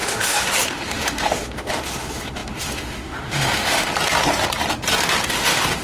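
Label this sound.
paper wrapping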